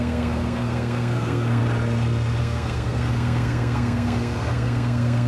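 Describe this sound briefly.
Piston propeller engine of a small aerobatic plane flying past.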